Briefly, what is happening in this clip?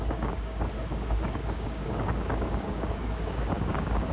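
Wind buffeting the microphone on the open deck of a moving passenger ferry, over a steady low rumble from the boat and the rush of river water along the hull.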